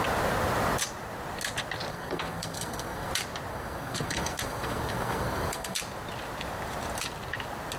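Dry twigs and tinder being broken and worked by hand: about fifteen short, sharp snaps and crackles at irregular intervals. A steady rushing noise stops abruptly about a second in.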